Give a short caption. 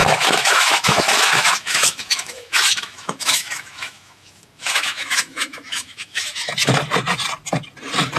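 A molded paper-pulp egg tray being crushed and crumpled by hand.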